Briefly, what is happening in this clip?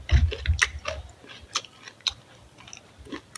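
Close-miked chewing and mouth clicks of someone eating a meal of rice, pancit canton noodles and fried chicken by hand: irregular sharp clicks and soft low thumps, coming in clusters with short pauses between.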